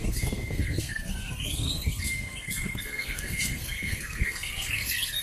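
White-rumped shamas (murai batu) singing over one another in competition: a dense, unbroken run of chirps, trills and whistles, including one held whistle, over a low rumble.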